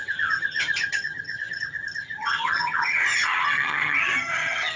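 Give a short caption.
Caged white-rumped shama and oriental magpie-robin calling: a fast rattling trill of quickly repeated notes.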